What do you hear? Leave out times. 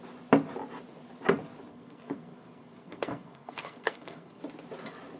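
Hard plastic Uniden phone base knocking and clicking against the wooden mount and its screw heads as it is worked onto the wall, in scattered light knocks at an irregular pace with a few louder ones, over a faint steady hum.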